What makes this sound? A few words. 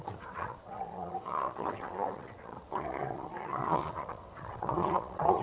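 creature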